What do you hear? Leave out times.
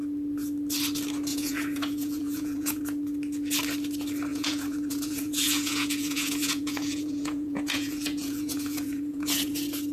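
Paper instruction booklet being unfolded and its pages flipped by hand.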